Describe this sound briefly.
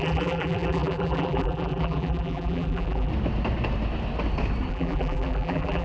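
Steam train crossing a trestle bridge.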